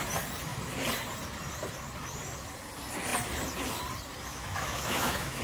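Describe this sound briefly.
Slot cars racing past on a multi-lane track, their small electric motors whining.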